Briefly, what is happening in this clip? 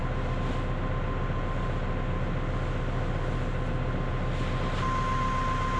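Tractor engine running steadily, heard from the tractor.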